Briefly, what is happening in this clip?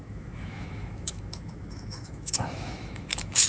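Small sharp metallic clicks and ticks from resistance wire and a handheld coil-winding jig being handled while a coil is wound. The clicks are sparse.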